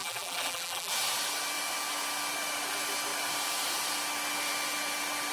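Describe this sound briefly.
Handheld hair dryer running steadily: a constant rush of air with a steady whine from its motor.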